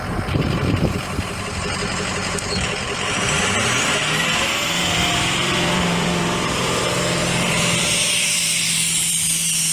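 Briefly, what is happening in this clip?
6.0L V8 turbo diesel of a Ford F350 Super Duty running.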